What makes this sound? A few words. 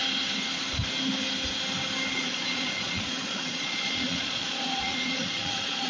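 machine whir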